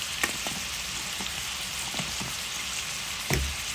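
Chicken pieces frying in oil in an electric skillet: a steady sizzle with scattered pops of spattering fat, the loudest a little past three and a half seconds in.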